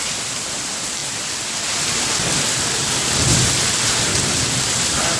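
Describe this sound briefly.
Heavy rain pouring steadily during a thunderstorm.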